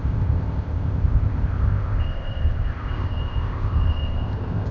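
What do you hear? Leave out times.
City street ambience: a steady low rumble of traffic.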